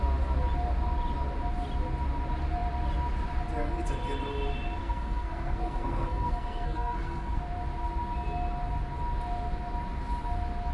Zhuwei Station, New Taipei City - In subway stations
Danshui District, New Taipei City, Taiwan, 8 November